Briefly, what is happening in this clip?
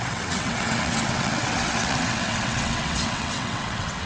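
NR class diesel-electric locomotives running past.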